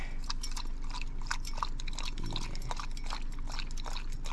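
Kai dog panting quickly and rhythmically, about five breaths a second.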